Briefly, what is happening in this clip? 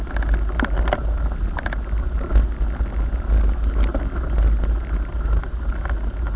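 Mountain bike riding over a rough gravel track, picked up by a camera mounted on the bike: a steady deep rumble of vibration with many small rattles and crunches from tyres on loose stones.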